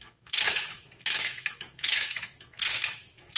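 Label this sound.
ratchet wrench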